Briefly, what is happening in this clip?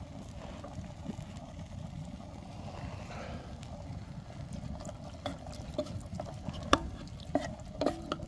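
Camp cooking sounds.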